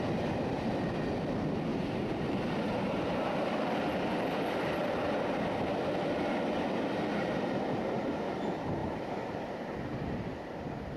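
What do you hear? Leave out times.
LNER A4 Pacific 4464 Bittern, a three-cylinder steam locomotive, working hard as it accelerates a train past.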